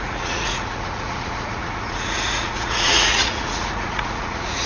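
Narrowboat's inboard engine running steadily with a low hum as the boat cruises. A few brief hissing rushes come over it midway, the loudest about three seconds in.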